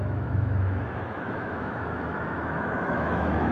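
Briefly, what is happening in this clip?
Street traffic: a motor vehicle's engine hums low and steady.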